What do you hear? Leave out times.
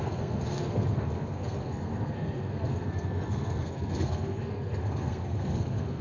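Inside a moving Volvo B9TL / ADL Enviro400 double-decker bus: the 9.4-litre six-cylinder diesel and road noise make a steady low hum.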